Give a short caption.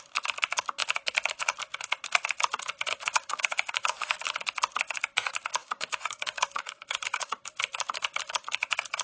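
Steady fast typing on a Royal Kludge RK S108 mechanical keyboard fitted with stock RK Blue clicky switches and round typewriter-style keycaps: a dense, continuous run of sharp key clicks.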